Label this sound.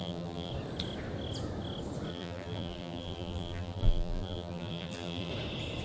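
insects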